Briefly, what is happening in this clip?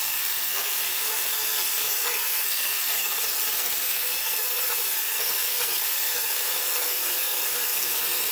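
Corded electric drill driving a hole saw into an old timber board: the motor whines steadily as the saw's teeth grind through the wood.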